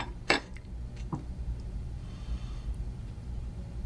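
A small metal spoon being set down on a wooden tabletop: two sharp clinks in the first half second, then a lighter tap a little after a second.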